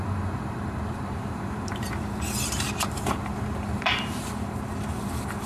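A few light metallic clicks and clinks as a hand tool is handled against steel tubing, the clearest about two and a half and three and a half seconds in, over a low steady background hum.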